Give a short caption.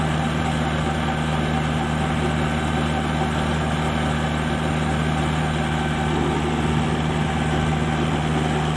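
Shibaura SD3000 tractor's diesel engine running steadily at a constant speed while it pulls a rotary levee-forming attachment through paddy mud.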